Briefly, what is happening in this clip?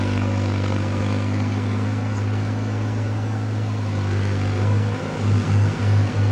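Engine of a small crawler loader running under load as it digs and pushes earth.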